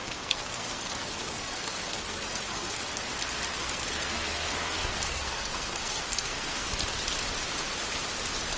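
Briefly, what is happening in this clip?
Steady rain falling: a dense, even hiss with scattered individual drops ticking.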